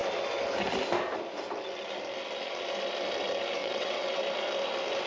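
A small motor running steadily: a constant hum over a rough, even noise, dipping slightly about a second in.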